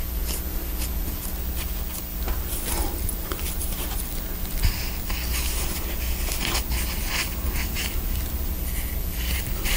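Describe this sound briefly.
Sheets of white foam being handled and pressed down by hand on a wooden worktable: faint rustling, scraping and small taps.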